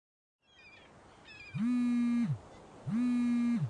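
Soft beach ambience with a few bird cries, then a mobile phone buzzing twice. Each buzz lasts under a second and glides up at the start and down at the end: an incoming call.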